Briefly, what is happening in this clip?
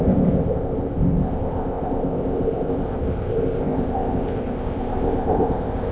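A Bangkok MRT Purple Line elevated train running, heard from inside the carriage: a steady low rumble and hum of the train in motion.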